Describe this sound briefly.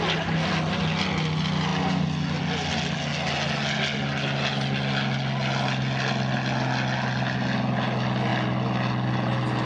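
Piston-engined propeller fighter plane flying by at full power: a loud, steady engine-and-propeller drone with a strong low hum.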